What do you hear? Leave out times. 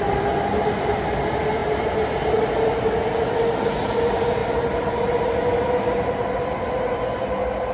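E7/W7-series Hokuriku Shinkansen train pulling away from the platform, its traction motors giving a whine that rises steadily in pitch as it gathers speed, over the rumble of wheels on rail.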